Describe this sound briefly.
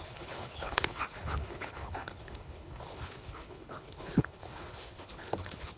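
Dogs panting and snuffling at play in grass, with scattered faint clicks and rustles.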